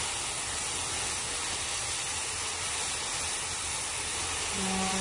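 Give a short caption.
Steady hiss of steam around narrow-gauge locomotives.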